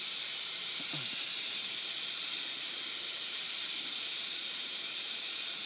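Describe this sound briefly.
Steady hiss from a well pressure tank with a failed bladder as it is drained.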